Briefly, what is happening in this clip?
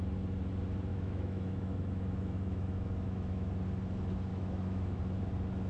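Boat engine running at a steady speed with an unchanging low hum, together with a steady rush of wind and water.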